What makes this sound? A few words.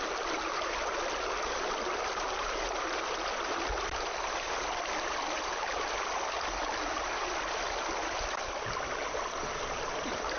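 stream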